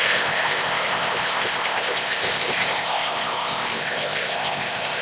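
Water from a garden hose gushing steadily into a plastic tub full of freshly caught fish and overflowing the rim.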